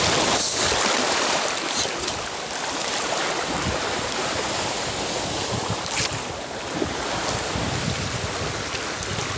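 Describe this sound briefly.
Small sea waves washing over a stony shore, a steady rush that swells and eases, with wind buffeting the microphone.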